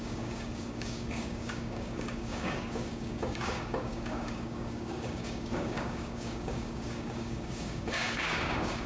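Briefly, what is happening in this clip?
Paintbrush strokes of acrylic paint on stretched canvas: a run of soft, scratchy brushing strokes.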